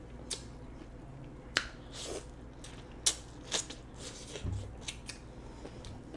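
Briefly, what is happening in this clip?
Biting and chewing kernels off an ear of corn on the cob, close up.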